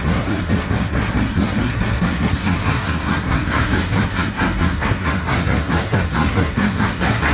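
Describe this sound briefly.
1874 Haydock Foundry steam locomotive Bellerophon working hard with its train, its exhaust a rapid, steady chuffing that grows steadily louder as it comes closer.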